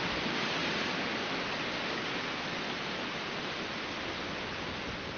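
Wind rushing through tall spruce and aspen trees ahead of a storm: a steady, even hiss that eases slightly toward the end.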